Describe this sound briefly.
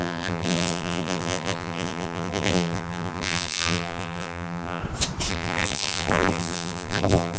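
A few light knocks and clicks.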